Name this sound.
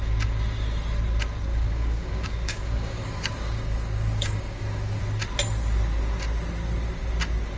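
ticking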